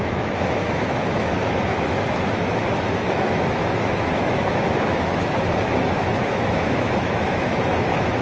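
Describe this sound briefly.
Steady rain falling: a dense, even hiss with no single drops or other events standing out.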